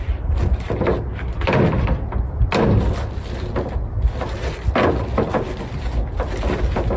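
Knocks and rustling as small parts and a bag of screws are handled on a pickup's tailgate, the two loudest knocks about one and a half and two and a half seconds in. Wind rumbles on the microphone throughout.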